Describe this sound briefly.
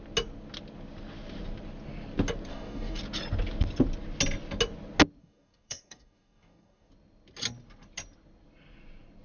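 Scattered clicks, knocks and rattles inside a drag car's cabin over a low steady rumble.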